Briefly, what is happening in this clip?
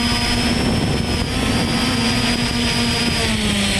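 DJI Phantom quadcopter's motors and propellers, heard close from its own camera.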